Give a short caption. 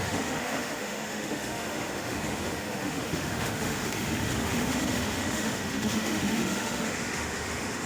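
Battery-powered plastic toy train running steadily around plastic track: its small electric motor whirring and its wheels rattling over the track joints.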